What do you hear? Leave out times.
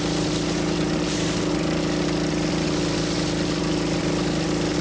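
Pressure washer engine running steadily under load, with the hiss of water spraying from a rotary surface cleaner onto concrete.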